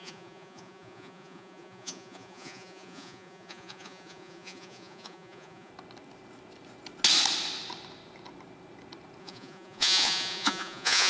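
Spring-loaded punch-down tool firing with sharp snaps, each with a short ringing tail, as it seats and trims the cable's wires in the contacts of an RJ45 keystone jack. Light clicks of handling come first, then one snap about seven seconds in and two more close together near the end.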